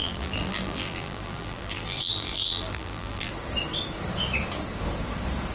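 Domestic canary chirping: short high call notes scattered through, with two louder chirps a little past two seconds in.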